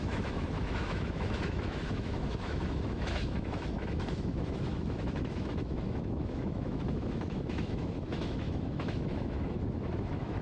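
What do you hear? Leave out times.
Green Line Express passenger train running along the track: a steady heavy rumble with irregular clacks as the wheels cross rail joints.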